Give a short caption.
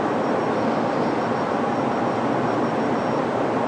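Steady background hiss of room noise, with a faint thin high tone through most of it.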